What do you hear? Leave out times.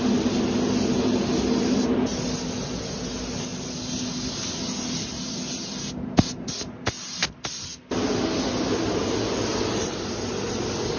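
Air-fed paint spray gun hissing steadily as it sprays primer onto a car body shell, over the steady hum of a spray booth's air system.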